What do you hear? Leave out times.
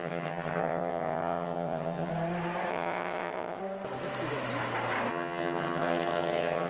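Competition cars climbing past under hard acceleration, one after the other.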